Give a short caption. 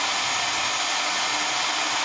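Both spindles of a double-head CNC router running at once while their V-bits engrave a board: a steady, unchanging whir with a faint hum beneath it.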